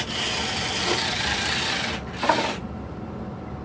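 Wristblade mechanism's small electric motor driving brass gears along a recast CD-ROM drive track, retracting the blades with a rasping whir for about two seconds, then a brief second burst.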